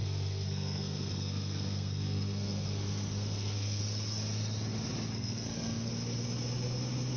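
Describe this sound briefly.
Hino Ranger SG260Ti's turbodiesel engine pulling hard with a laden container trailer, heard from inside the cab, with a steady high turbo whine over the engine note.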